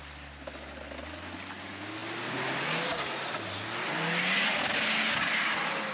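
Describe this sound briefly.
Four-wheel-drive engines revving hard and repeatedly as they climb a steep, rutted mud track, the pitch rising and falling with each burst of throttle.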